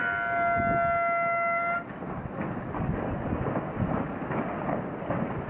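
A horn gives one steady blast of about two seconds that cuts off sharply, followed by a steady rushing of wind and water noise.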